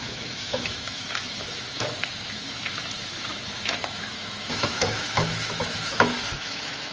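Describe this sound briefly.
Pork belly, onion and kimchi sizzling in a nonstick pot while a plastic slotted spatula stirs them, the base for kimchi soup being fried.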